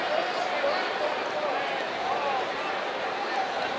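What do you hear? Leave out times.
Steady ballpark crowd murmur: many spectators talking at once.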